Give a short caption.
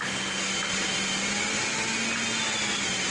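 Steady hiss of an oxygen-LPG cutting torch cutting steel plate, over a steady hum whose pitch wavers now and then.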